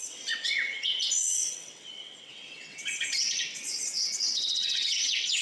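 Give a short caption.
Small songbirds chirping and twittering in quick runs of high calls.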